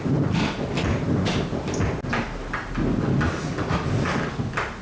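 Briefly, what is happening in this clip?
White sneaker toe tapping on a wooden floor.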